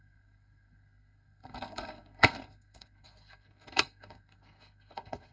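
Plastic DVD case being handled and snapped open, with a sharp click about two seconds in. Another click comes as the centre hub is pressed to release the disc, then several lighter plastic clicks as the disc is lifted off the hub.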